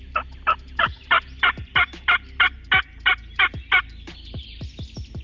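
Turkey yelping: a run of about a dozen short, evenly spaced yelps, roughly three a second, stopping about three and a half seconds in, with a few fainter notes after. Songbirds chirp faintly in the background.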